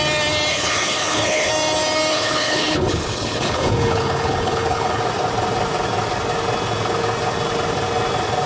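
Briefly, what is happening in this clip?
Electric hydraulic pump, a salvaged forklift pump motor, whining as it drives the hook-lift cylinders to lower a tipped roll-off bin.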